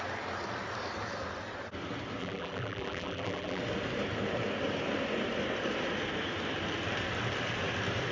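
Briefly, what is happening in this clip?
Lionel model train running around its track: the locomotive's motor whir and the wheels' rumble and clatter on the metal rails. It grows louder and fainter in turns.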